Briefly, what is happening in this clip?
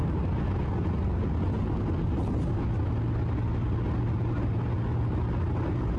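Steady road noise of a car driving at highway speed: a constant low hum with a rush of tyre and wind noise, unchanging throughout.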